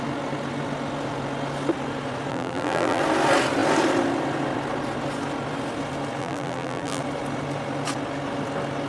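A steady low mechanical hum, with a swell of louder noise about three seconds in that fades by about five seconds, and a few faint clicks.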